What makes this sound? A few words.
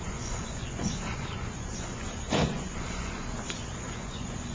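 insects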